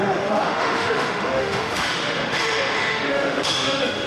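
Voices and laughter in an echoing gym, with a high metallic ringing clink about two and a half seconds in that rings for about a second, like weight plates or gym equipment knocking together.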